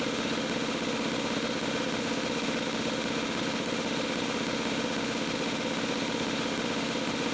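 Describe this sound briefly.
Ingersoll-Rand T30 two-stage, air-cooled piston air compressor (model 242-5D) driven by its 5 HP electric motor, running at a steady, even pace. It is pumping the tank back up after its pressure switch cut it in at 95 PSI.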